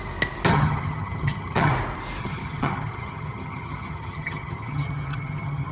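Steel planetary gears and shaft from a final drive gearbox clinking together as they are handled, three sharp metallic clinks about a second apart. A steady low hum starts about four and a half seconds in.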